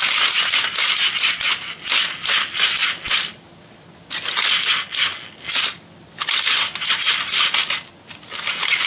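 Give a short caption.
Battery-powered Plarail toy train (a Diesel 10 engine pulling Toby) running on plastic track.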